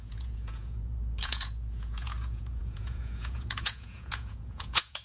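Scattered sharp clicks and clacks of a non-firing replica AR-15 and dummy rounds being handled as a bolt-over malfunction is set up: the bolt locked back and a dummy round dropped in. A low steady hum sits underneath.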